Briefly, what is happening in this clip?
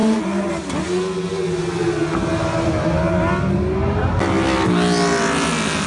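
Racing sidecar outfits passing close one after another, their motorcycle engines revving up and down.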